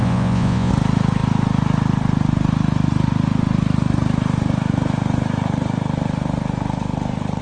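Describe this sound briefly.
Engine of a 20-year-old MTD lawn tractor, converted to a half-track, idling with a rapid even thump.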